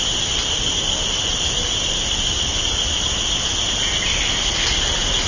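Steady, high-pitched insect chorus that runs on without a break.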